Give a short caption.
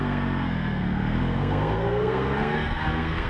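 Ducati 1199 Panigale R's V-twin with a Termignoni full race exhaust accelerating hard, its revs climbing and dropping back with each upshift. Later it pulls in a long steady climb at high speed under heavy wind rush.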